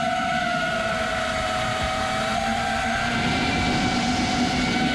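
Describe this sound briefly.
FPV quadcopter's four 2306 1700 kV brushless motors on 6S spinning Nazgul 5140 props, a steady whine with wind rush over the onboard camera's microphone.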